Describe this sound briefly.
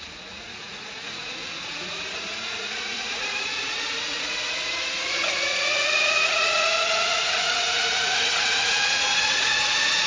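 Cordless drill spinning up a dune-buggy wheel and tire on its hub, run to check the tire's balance.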